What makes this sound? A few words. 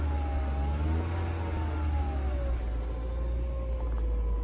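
car engine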